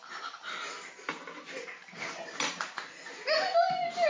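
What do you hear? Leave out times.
Girls' voices: low muttering and giggling with scattered small clicks and knocks.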